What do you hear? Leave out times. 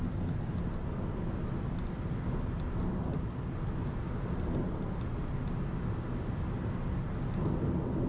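Audi A3 driving at steady highway speed, heard from inside the car: a constant low rumble of tyres on rough asphalt, engine and wind.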